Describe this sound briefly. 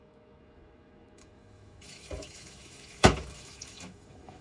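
Tomato pasta sauce glugging and sloshing out of a glass jar into a stainless steel saucepan in quick pulses. Later the liquid left in the jar is shaken out into the pan, with one sharp clink of glass against the metal.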